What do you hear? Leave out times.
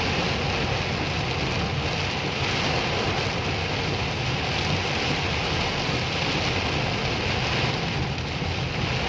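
Steady noise of heavy rain on a car, heard from inside the cabin as the car drives, with tyres swishing on the wet road and a low engine rumble underneath.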